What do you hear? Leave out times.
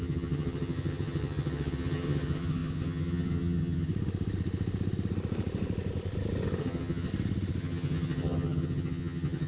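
Kawasaki KLX300R single-cylinder four-stroke dirt bike engine running steadily at low trail speed, close to the microphone.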